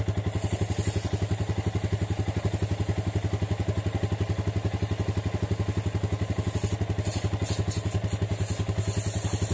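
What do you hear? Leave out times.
Motorcycle engine idling steadily with an even low pulse, while an aerosol can of chain lube hisses in several short sprays onto the drive chain.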